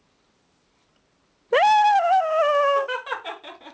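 A loud, high-pitched wailing cry from a voice starts suddenly and slides slowly downward for about a second, then breaks into a quick run of short yelps.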